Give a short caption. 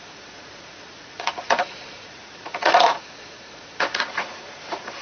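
Scattered light clicks and taps of painting supplies being handled on a tabletop.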